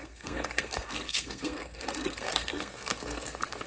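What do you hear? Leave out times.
Plastic candy wrapper crinkling as an Airheads taffy bar is handled and unwrapped, along with crunchy chewing of brownie brittle.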